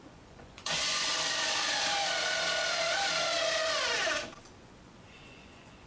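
Small cordless electric screwdriver driving one of the little screws that hold a flat-pack drawer runner in place. Its motor whines steadily for about three and a half seconds, starting about half a second in, and its pitch drops just before it stops.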